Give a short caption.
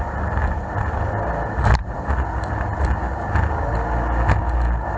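21-foot HCM jet boat's engine running steadily under way, with water rushing past the hull and the pitch shifting now and then.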